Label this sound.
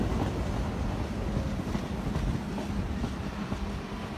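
train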